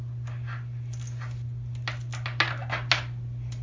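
Scattered small metal clicks and scrapes as needle-nose pliers work a brass crimp collar onto the end of a stainless steel braided PTFE hose, sharpest about two and a half seconds in, over a steady low hum.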